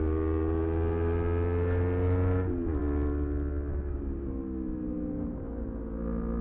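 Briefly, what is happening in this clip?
Honda CBR250RR's 250 cc parallel-twin engine heard from the rider's seat under way.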